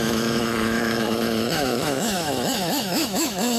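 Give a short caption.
Losi 8IGHT nitro buggy's two-stroke glow engine, geared with a 14-tooth clutch bell, idling with short throttle blips.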